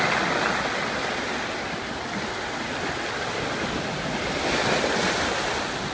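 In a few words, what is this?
ocean waves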